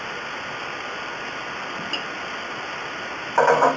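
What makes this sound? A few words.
spoon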